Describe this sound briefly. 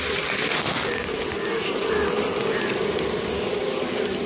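Wild honey bees buzzing in a steady hum around their nest as it is disturbed by hand.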